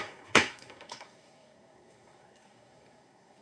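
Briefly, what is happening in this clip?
Thermomix TM5 parts being handled: the plastic lid and stainless steel mixing bowl knock and clatter as they are taken off and set down, with a few sharp knocks.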